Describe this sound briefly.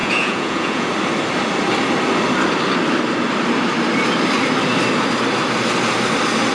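Freight train wagons rolling past at speed: a steady, loud rumble of steel wheels on rail.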